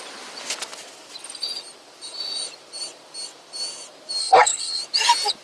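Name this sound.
dog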